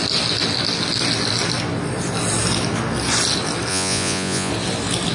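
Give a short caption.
Small DC gear motors of a light-following robot car whining at a high pitch as it drives and turns across a tile floor.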